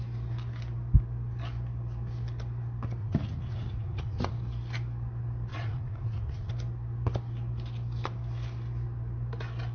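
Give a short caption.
Trading cards and pack wrappers being handled and sorted, with scattered light clicks and taps and two sharper knocks, over a steady low hum.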